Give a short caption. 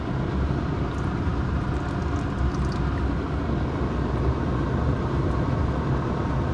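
Kitchen cooking sounds: a knife slitting a plastic packet on a cutting board, with rustling and knocks.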